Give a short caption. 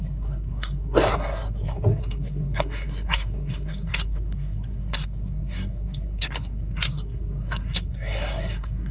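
A person chewing and crunching a mouthful of food close to the microphone.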